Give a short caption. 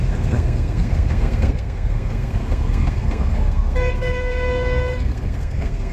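Low engine and road rumble inside a moving truck's cab.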